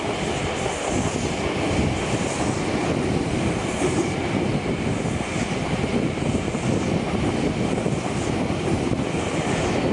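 Tokyu 5000 series eight-car electric train passing at speed: steady rumble of wheels on the rails, with the high hiss rising and falling about every second and a half as each car goes by.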